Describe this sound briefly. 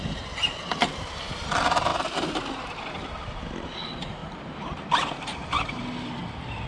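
Traxxas XO-1 electric RC car's motor and drivetrain whining as it is driven, the pitch rising and falling with throttle, with scattered sharp knocks and a steady low noise underneath.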